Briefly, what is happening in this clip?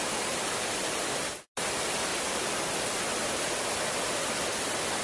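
Small cascading waterfalls pouring into a rocky pool: a steady, even rush of falling water.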